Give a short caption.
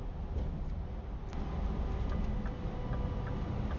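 Scania S460 truck's 13-litre six-cylinder diesel running at cruise, heard from inside the cab as a steady low rumble with road noise.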